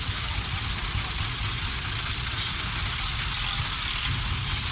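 Vintage tractor engine running, its low steady sound growing louder about four seconds in as a blue Ford tractor drives up close.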